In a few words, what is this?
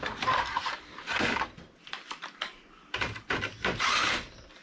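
power screwdriver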